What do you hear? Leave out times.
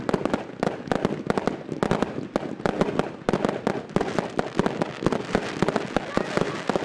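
Fireworks finale: a dense, continuous barrage of bursting aerial shells and crackling, with no gaps.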